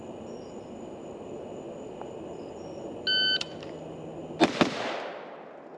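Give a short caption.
Shot timer start beep.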